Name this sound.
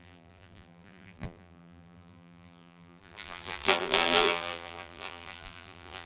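aluminum foil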